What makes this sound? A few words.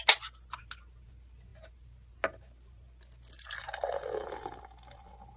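pouring liquid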